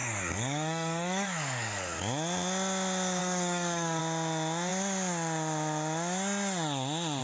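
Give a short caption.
Stihl two-stroke chainsaw cutting into the base of a standing dead pine. The engine note keeps dropping as the chain bogs into the wood and picking up again as the load eases.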